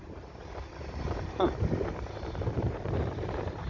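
A car driving past on the road, a low rumble of engine and tyres that grows louder about a second in.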